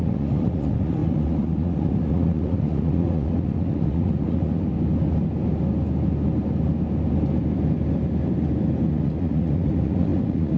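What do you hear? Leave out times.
Steady cabin noise of a twin-engine jet airliner climbing after takeoff: an even drone of engines and rushing air heard from inside the cabin, with a faint steady hum over it.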